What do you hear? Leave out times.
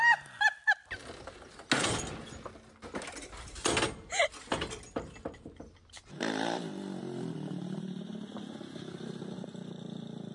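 A run of loud crashes and thuds as a red garden tractor rears over backwards off a wooden trailer and its rider falls.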